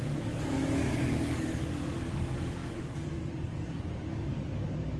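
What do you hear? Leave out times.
Steady low rumble with a faint hiss over it.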